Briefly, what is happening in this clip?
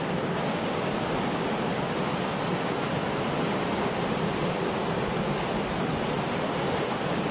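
Waterfall rushing steadily, a constant hiss of falling water with no breaks.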